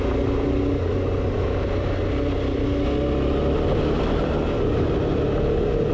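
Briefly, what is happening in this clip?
Suzuki V-Strom 650 XT's V-twin engine running at a steady cruising pace on a gravel track, its pitch shifting only slightly, over a constant low rush of wind and tyre noise.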